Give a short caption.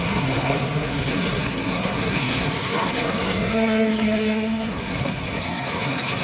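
CLAAS Jaguar 840 forage harvester running, a steady engine and machinery drone with a constant tone.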